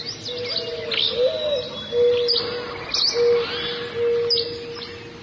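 Birds chirping: a dozen or so short, sharp high chirps spread through the clip over a steady lower tone and faint background noise. The sound cuts off abruptly near the end.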